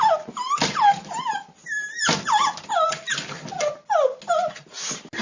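Small dog whining and yipping excitedly in quick short high calls, about two a second, with one longer drawn-out whine about one and a half seconds in, while it jumps up at a stocking.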